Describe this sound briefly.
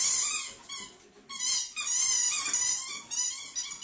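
A Jack Russell terrier, excited after its bath, giving repeated bursts of high, wavering cries.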